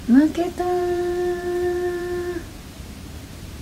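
A young woman's voice exclaiming "maketa" ("I lost"), the last vowel drawn out into one long, steady, hummed-sounding note of about two seconds.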